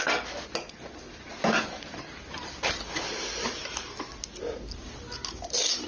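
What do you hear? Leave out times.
Scattered clinks and taps of plates and utensils while panipuri is being handled and eaten.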